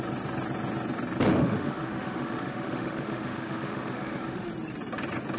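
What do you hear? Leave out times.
Tractor engine running steadily at an even pitch.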